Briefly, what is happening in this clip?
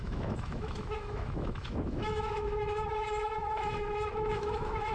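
Mountain bike descending a rough trail: rattling tyre and trail noise.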